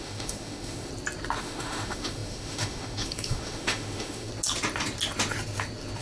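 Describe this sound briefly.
Close, quiet chewing and eating sounds, with scattered light clicks of chopsticks and a fork picking at food in plastic bento trays.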